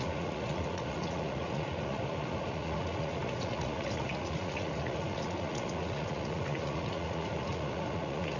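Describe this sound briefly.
Chicken fritters deep-frying in hot oil in a wok, sizzling and bubbling steadily with small scattered crackles, the fritters already browned.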